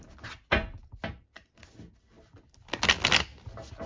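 A deck of tarot cards being riffle-shuffled by hand. A few short card flicks and taps come first, then a loud, dense riffle as the cards cascade together about three seconds in.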